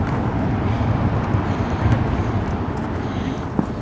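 Steady low rumble of outdoor background noise with faint distant shouts of players, and a single sharp knock near the end: a football being struck on the artificial-turf pitch.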